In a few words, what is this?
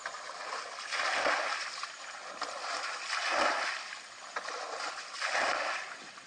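water splash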